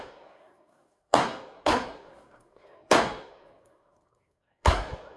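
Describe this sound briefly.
Pistol fired in rapid strings, mostly quick pairs of shots with short pauses between, typical of two shots per target on a practical-shooting stage; each shot trails off with a brief echo.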